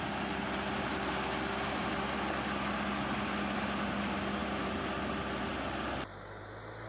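Diesel tractor engine running steadily under load as the tractor drags a cage-roller puddling implement through a flooded rice paddy. About five and a half seconds in, the sound drops abruptly to a quieter engine hum.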